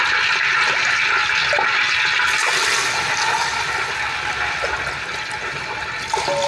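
Water that has just been poured into hot cooking oil in a large metal pot, sizzling and bubbling, the hiss fading gradually as it settles.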